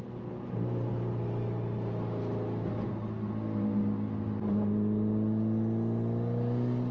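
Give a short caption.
A 2015 Mitsubishi Lancer Evolution X Final Edition's turbocharged four-cylinder with an open dump and full titanium exhaust, heard loud from inside the cabin, droning at a steady cruising note.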